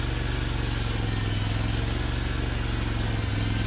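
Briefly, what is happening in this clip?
Sawmill engine running steadily at speed, its pitch dipping slightly now and then.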